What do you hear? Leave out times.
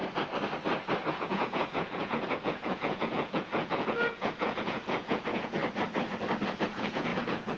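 Two steam tank locomotives double-heading a passenger train, chuffing with rapid, even exhaust beats that grow a little louder as they approach.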